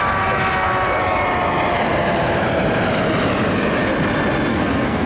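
Jet airliner engines running at a loud, steady level as the aircraft moves past. Several whining tones glide slowly down in pitch over a few seconds, the sign of the plane passing and moving away.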